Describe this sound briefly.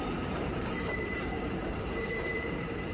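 An R179 New York subway train running past along the platform in an underground station. It makes a steady rumble under several sustained high-pitched wheel squeal tones that swell and fade, with scattered clicks from the wheels.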